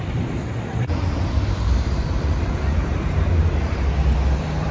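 Street traffic: a motor vehicle's engine running with a low, steady hum that grows louder about a second in.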